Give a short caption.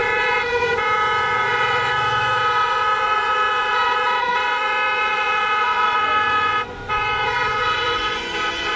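Many taxi horns honking together, long held notes at several pitches overlapping without a break.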